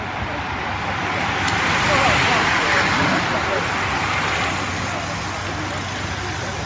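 A bunch of road racing bicycles sprinting past: a rush of tyres and wind that builds to a peak one and a half to two and a half seconds in and then eases off. Spectators' voices run over it.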